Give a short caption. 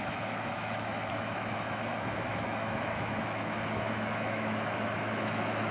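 YTO 1604 tractor's diesel engine running steadily under load as it pulls a tillage implement through stubble.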